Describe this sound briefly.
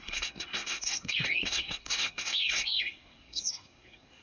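Small birds chirping in short, quick rising calls.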